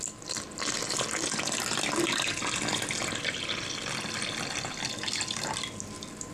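Warm milk-and-water mixture poured from a jug into flour in a stainless steel mixing bowl: a steady pouring splash lasting about five seconds, after two light clicks.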